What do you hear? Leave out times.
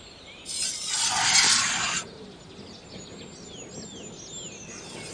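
A knife shaving a wooden stick in two scraping strokes.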